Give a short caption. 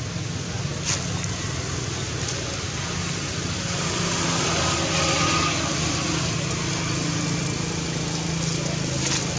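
A steady low engine rumble running without a break.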